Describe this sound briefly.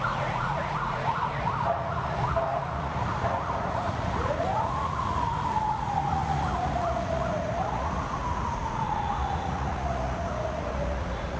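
Emergency vehicle siren wailing.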